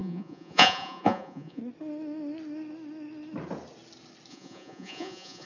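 Cookware clanking against stacked glass bowls as a pot is pulled out of a crowded kitchen cabinet: a sharp ringing clank at the start, then two more about half a second in.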